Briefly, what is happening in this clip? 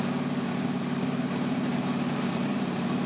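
The sawmill's 350 cubic-inch Chevrolet car engine running steadily at a constant speed.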